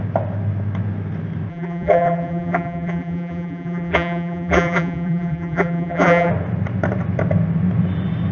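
Screwdriver tightening the terminal screws of a light switch: irregular sharp clicks and scrapes of the blade against the screw heads and switch body.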